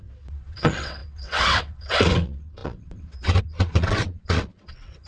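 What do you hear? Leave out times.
Tool working wood.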